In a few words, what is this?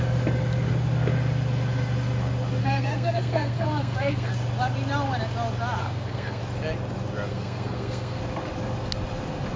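vehicle engine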